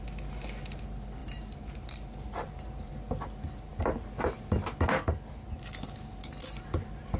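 Hands salting and rubbing steaks on a ceramic plate: scattered small knocks and clinks as fingers press the meat and the plate shifts, over a steady low hum.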